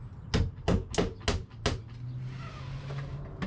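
Five quick hammer strikes on the sheathed wall, a little under a third of a second apart. A low steady hum sets in about two and a half seconds in.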